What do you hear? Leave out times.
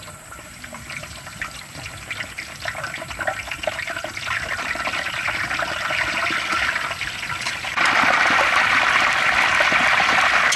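Whole chickens deep-frying in a large wok of hot oil, the oil sizzling and bubbling.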